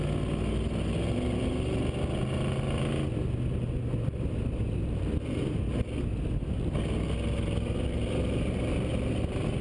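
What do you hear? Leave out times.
Rally car's engine running hard on a dirt stage, its note rising again and again as it accelerates through the gears, over steady wind and road noise on an outside-mounted camera.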